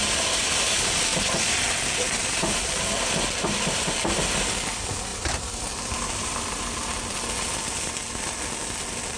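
Hamburger patty frying in a nonstick skillet, a steady sizzle that slowly grows quieter, with a few light clicks about two, four and five seconds in.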